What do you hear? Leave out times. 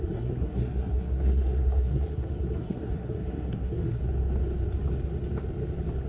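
Urban street ambience dominated by a steady low rumble of engines and traffic.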